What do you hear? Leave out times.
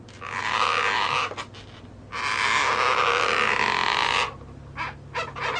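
Marker tip rubbing and squeaking across an inflated latex balloon in four long strokes, as when colouring in the eye.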